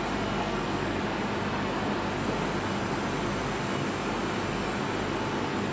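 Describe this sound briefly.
Steady, even rushing noise, like machinery or ventilation running in a workshop, with no distinct knocks or taps.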